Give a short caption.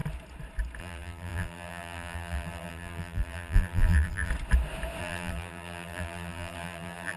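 Mountain bike riding fast down a rocky dirt trail: a steady rumble of tyres on gravel and wind on the microphone, broken by irregular knocks, thumps and rattles as the bike hits rocks and bumps.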